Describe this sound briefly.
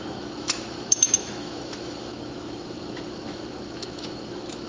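A few light metallic clicks and clinks from a wrench and nuts being worked on an exhaust stud of a Honda 200X engine.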